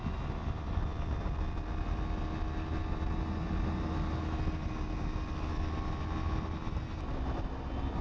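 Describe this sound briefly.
Motorcycle engine running at road speed, with heavy wind rumble on the handlebar camera's microphone.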